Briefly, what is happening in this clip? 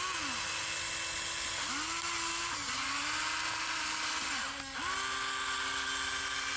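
Electric motors of a radio-controlled toy excavator whining as the boom, arm and bucket move.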